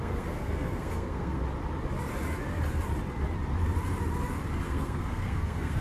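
Traxxas TRX-4 RC crawler's electric motor and gearbox whining faintly, the pitch rising and falling with the throttle as it climbs rock. Under it is a steady low rushing noise from the river and wind.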